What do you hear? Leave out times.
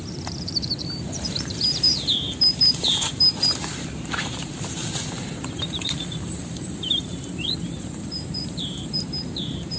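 Small birds chirping in clusters of quick high notes over a steady low background rumble, with a few sharp clicks scattered through.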